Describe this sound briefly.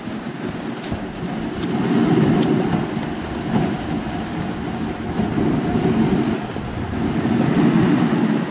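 Continuous noise of a moving dog sled on glacier snow: the runners sliding over the snow track, together with the team running ahead.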